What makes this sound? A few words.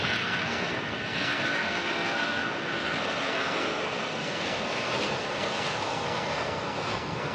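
jet airliner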